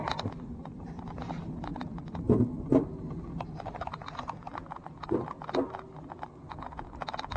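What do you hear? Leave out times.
Alpine coaster sled running on its steel tube track.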